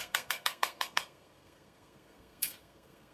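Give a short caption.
Rapid light taps of a thin stick on a glass-fronted sand art frame.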